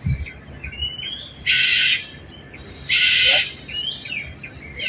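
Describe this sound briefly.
A bird's harsh, screeching calls.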